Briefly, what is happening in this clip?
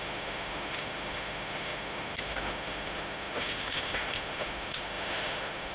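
A person eating soft braised potatoes from a spoon.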